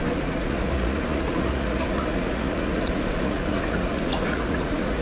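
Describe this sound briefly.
Steady low hum of a turtle tank's water filter running, with a few faint drips and ticks of water.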